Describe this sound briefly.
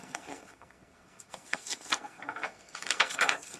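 Paper pages of a workbook being turned and handled, rustling in several short bursts.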